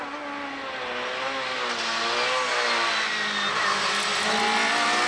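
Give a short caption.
Škoda Felicia Kit Car's engine at full racing revs, climbing in pitch through each gear and dropping back at each upshift, over and over.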